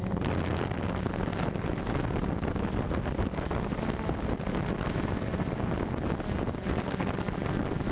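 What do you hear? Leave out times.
Blade drone's electric motors and propellers whining steadily over a rush of wind noise.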